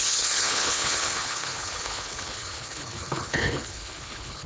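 A cup of water poured onto a mound of granulated sugar in a pan, the splash followed by a soft hiss that fades away over the next few seconds.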